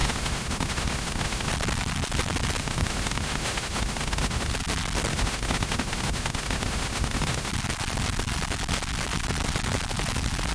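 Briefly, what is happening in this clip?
Loud, constant static noise, a steady hiss across the whole range with nothing else heard over it.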